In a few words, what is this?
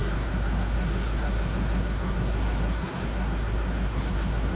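wheel loader engine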